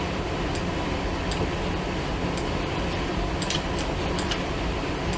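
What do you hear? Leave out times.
About ten faint computer mouse clicks as curve nodes are selected and dragged: scattered single clicks.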